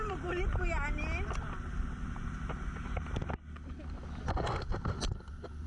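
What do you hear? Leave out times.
Speedboat engine running steadily, its low drone continuous under wind and water noise.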